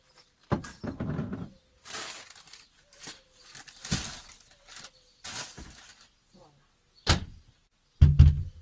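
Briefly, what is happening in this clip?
Stainless steel cooking pots being taken out of low storage and set on a kitchen counter.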